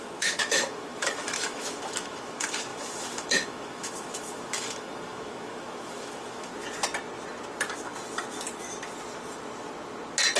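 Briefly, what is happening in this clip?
Metal parts of a PanaVise 350 clanking and clicking against each other and the workbench as the vise head is fitted onto its base.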